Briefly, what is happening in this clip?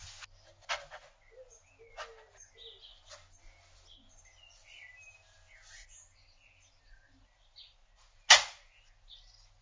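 Hard plastic clicks and knocks as a food processor bowl is loaded with fish and shrimp and its lid fitted.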